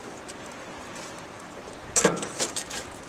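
Metal tongs clinking and scraping against a grill grate while toasted buns are picked up, a quick run of clinks starting about two seconds in and lasting over a second.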